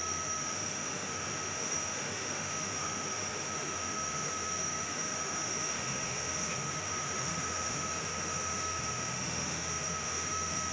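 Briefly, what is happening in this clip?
Steady high-pitched whine of jet aircraft turbines on an airport apron: two fixed tones over an even rushing noise, with a low rumble underneath that shifts in pitch a few times.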